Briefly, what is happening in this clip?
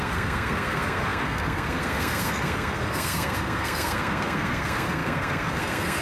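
Freight train cars (tank cars and covered hoppers) rolling past close by, a steady loud rumble of steel wheels on rail.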